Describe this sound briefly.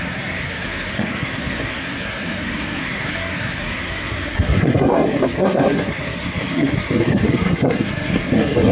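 Backhoe engine running steadily.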